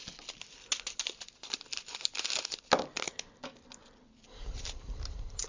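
Small clear plastic zip baggies crinkling and crackling as they are handled and pressed, in a string of short irregular crackles, the loudest about halfway through. A low muffled rumble of handling comes near the end.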